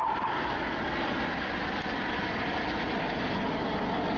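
Steady rushing jet noise from a BAE Hawk T1 in flight, its Adour turbofan running.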